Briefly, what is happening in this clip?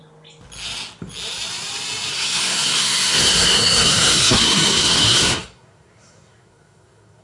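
Cordless drill with a step drill bit boring a 6 mm hole through a copper cylinder.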